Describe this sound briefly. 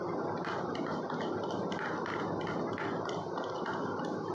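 Stainless-steel kitchen utensils clinking and knocking as a mixer-grinder jar, a spoon and bowls are handled, over a steady hiss.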